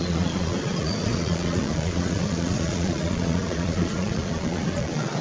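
Boeing 747-8F freighter's four GEnx-2B turbofan engines at take-off thrust, a steady, deep rushing noise without change during the take-off run.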